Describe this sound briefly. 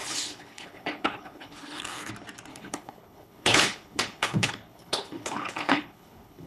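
Irregular clicks and clacks of a 3D-printed plastic spring-lever block being flexed and set down on a wooden table, with a few short rubbing sounds.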